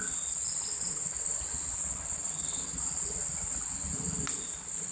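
Steady high-pitched insect chorus, with one sharp click about four and a half seconds in.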